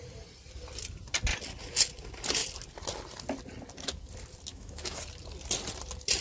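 Footsteps crunching on loose pebble gravel: irregular sharp crunches and clicks, starting about half a second in.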